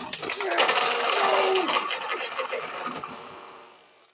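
Beyblade tops spinning and clashing in a plastic stadium: a fast, dense rattle with quick clicks of the tops striking each other and the stadium walls. It dies away over the last second or so as the tops slow.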